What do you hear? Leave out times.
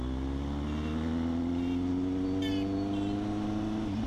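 Kawasaki Z800's inline-four engine heard from the rider's seat, running at low revs.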